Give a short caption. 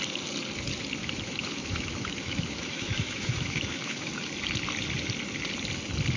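Peamouth pieces frying in oil in a pan on a propane camp stove: a steady sizzle with scattered small pops and crackles, over a low rumble.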